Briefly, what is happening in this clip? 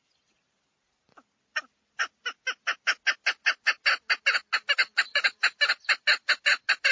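Female chukar partridge calling: three quick sharp notes.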